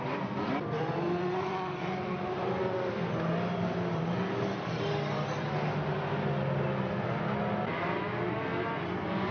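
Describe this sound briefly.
Several unlimited banger racing cars' engines revving at once in a pile-up, many engine notes rising and falling over one another.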